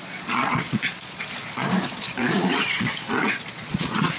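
Terriers play-growling in short bursts, about five growls in quick succession.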